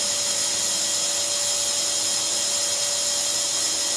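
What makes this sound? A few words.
hiss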